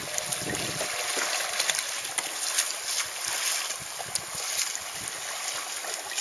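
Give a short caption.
Water splashing and lapping around a sea kayak as it is paddled, with wind on the microphone; a few sharper splashes stand out.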